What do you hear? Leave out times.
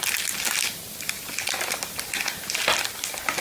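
Packaging crinkling and rustling in short, irregular bursts as a child rummages through a Christmas stocking and pulls out a plastic candy tube.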